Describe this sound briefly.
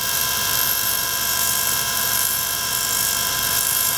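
Small liquid-circulation pump running steadily, pushing bubbly water through a tank driven by an ultrasonic transducer. It makes a steady hum and hiss with several held high tones.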